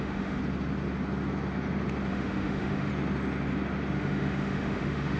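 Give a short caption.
Valtra T174 tractor's six-cylinder diesel engine running steadily under load, pulling a five-furrow reversible plough. It grows louder as the tractor approaches.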